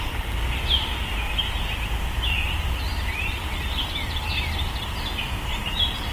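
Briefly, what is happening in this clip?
Birds chirping.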